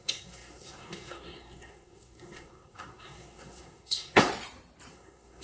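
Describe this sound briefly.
Wet chewing and lip-smacking of people eating grilled panini sandwiches: a string of small, irregular mouth clicks.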